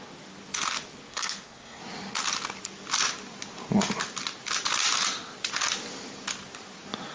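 Short, sharp plastic clicks and clacks of a Gear Mastermorphix twisty puzzle being handled and turned, about a dozen spread irregularly, with a duller knock about halfway through.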